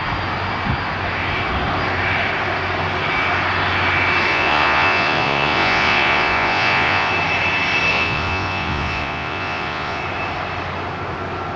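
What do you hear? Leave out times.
Boeing 747-400 freighter's four jet engines running at low taxi power as it taxis past.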